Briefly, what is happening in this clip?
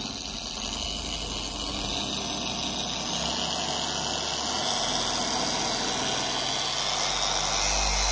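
ChemicalWorkz DA9 Pro Max dual-action polisher, a 1000 W machine with a 9 mm orbit, running with a pad on car paint.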